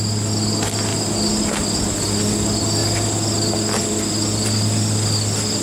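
Insects trilling, one call steady and a lower one pulsing, over a constant low hum, with a few faint clicks.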